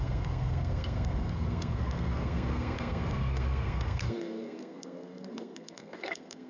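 Low rumble of handling noise on the microphone that cuts off suddenly about four seconds in, with small clicks and rustles from fingers working a rubber band and thin wire against an 18650 lithium-ion cell.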